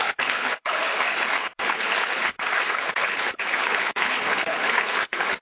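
Audience applauding steadily. The sound cuts out abruptly for an instant several times.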